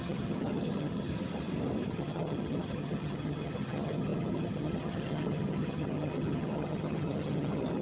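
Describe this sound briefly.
Motorcycle riding along: steady engine and road noise, with wind buffeting the microphone.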